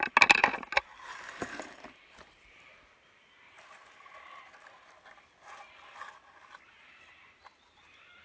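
Plastic humane mouse trap clicking and clattering as it is handled and opened on the ground, followed by fainter rustling and scattered clicks.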